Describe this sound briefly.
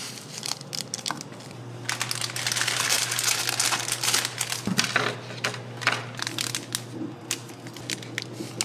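Foil seasoning packets crinkling as they are torn and shaken out over dry instant ramen noodles, in several bursts of rustling and small clicks.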